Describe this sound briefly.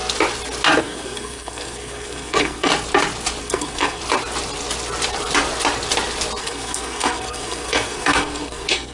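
Ground beef sizzling as it browns in a skillet, with a slotted spatula scraping and tapping against the pan as it breaks up and stirs the meat.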